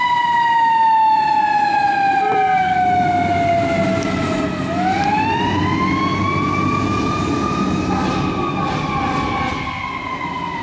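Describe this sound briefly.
Fire truck sirens wailing, rising and falling in pitch over a truck engine.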